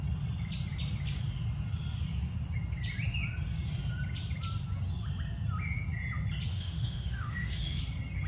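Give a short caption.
Many small birds chirping and calling throughout, short quick notes overlapping one another, over a steady low rumble.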